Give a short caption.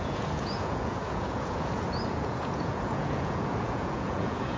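Outdoor ambience.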